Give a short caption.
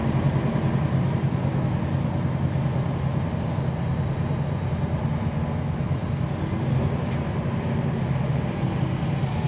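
Cummins ISL9 straight-six diesel of a NABI 416.15 transit bus running steadily at an even pitch, heard from inside the bus.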